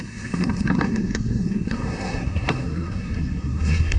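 Spinning rod and reel being worked as a hooked crappie is reeled up, with light clicks and one sharper tick, over a low steady hum that strengthens near the end.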